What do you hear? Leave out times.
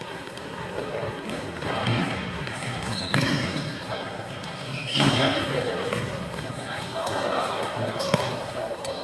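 Futsal match play in a large sports hall: repeated thuds of the ball being kicked and bouncing on the wooden court.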